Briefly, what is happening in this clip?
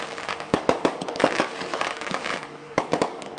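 Aerial fireworks display: a dense, irregular string of bangs and crackling from bursting shells.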